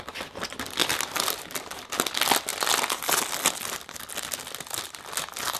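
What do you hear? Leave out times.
Crinkly foil inner bag of Arnott's Shapes biscuits being crumpled and torn open by hand.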